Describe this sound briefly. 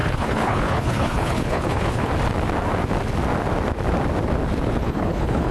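Loud, steady rush of airflow buffeting the onboard camera microphone of an FPV Wing 155 flying wing in a fast descent.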